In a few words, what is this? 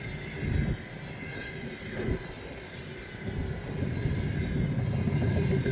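passenger train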